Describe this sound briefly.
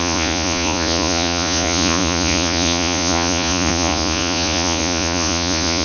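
Aquarium filter and air bubbles: steady running, bubbling water over a low steady hum.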